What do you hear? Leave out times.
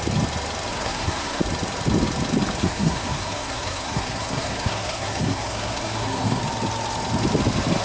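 Subaru Legacy 2.0GT spec B's turbocharged EJ20 flat-four engine idling, with an uneven low pulsing.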